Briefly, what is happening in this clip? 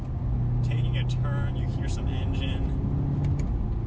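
Low, steady engine and tyre rumble inside the cabin of a 2020 Chevrolet Corvette Stingray C8 cruising in its comfort mode on a bumpy road.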